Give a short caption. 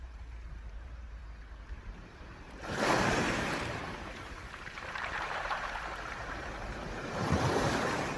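Sea waves washing in and out over a beach of round pebbles, each wave a swelling rush of water with the stones rattling as it draws back.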